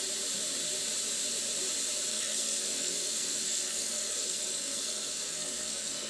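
Pressure cooker venting steam in a steady hiss as its whistle weight is held up with a spatula, letting the built-up pressure out.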